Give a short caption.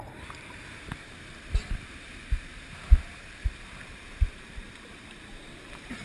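Water rushing down a water slide around the rider, with scattered bumps and knocks.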